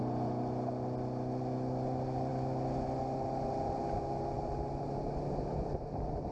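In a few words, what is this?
outboard motor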